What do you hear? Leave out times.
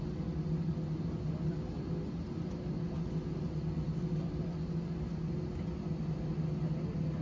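Airbus A320 cabin noise while taxiing, heard from a window seat over the wing: the jet engines at low taxi power and the cabin air system make a steady drone with a constant low hum.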